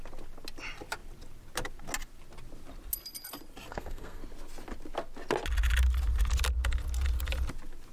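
Clicks and light rattles of a rubber radiator hose and its plastic connector being worked loose in a BMW N54 engine bay. A low rumble lasts about two seconds, a little past the middle.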